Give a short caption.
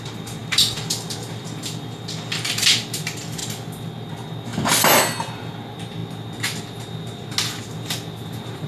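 Kitchen clatter of dishes and utensils being handled: scattered light clicks and knocks.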